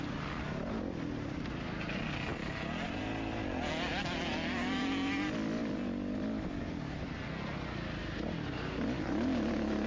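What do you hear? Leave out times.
Motocross dirt bike engine riding a track, its revs rising and falling repeatedly with the throttle through corners and straights.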